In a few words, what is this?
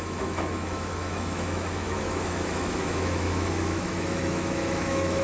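diesel engine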